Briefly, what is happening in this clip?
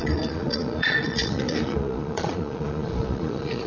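IKEA clip-top glass jar being handled: a few sharp glass clinks and clicks as its wire-clasp glass lid is worked.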